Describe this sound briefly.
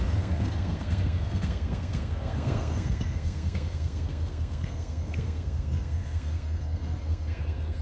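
A freight train of tank cars rolling past on the track, with a steady low rumble of wheels on rail.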